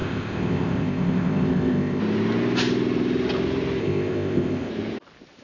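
Lifted Honda CR-V's engine pulling under load at low speed while crawling over rocks, its pitch rising slowly and then easing off, with one sharp knock about two and a half seconds in. The engine sound cuts off abruptly about five seconds in, leaving faint scattered ticks.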